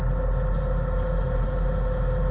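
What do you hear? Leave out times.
Motor grader's diesel engine running steadily under load, heard inside the cab, with a steady whine over the engine note as the blade works dirt into a windrow.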